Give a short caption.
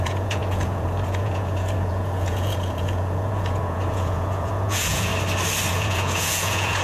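Broom sweeping the steel floor of an empty truck cargo bed.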